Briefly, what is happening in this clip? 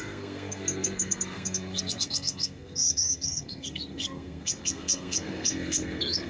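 Kolibri ninja (Van Hasselt's sunbird) calling: a busy run of sharp, high chirps and quick twittering notes, coming in rapid clusters with short gaps.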